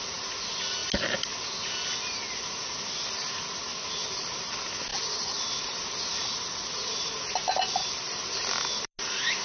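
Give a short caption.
Steady forest ambience of insects chirping, with a few scattered clicks and knocks from handling camp gear.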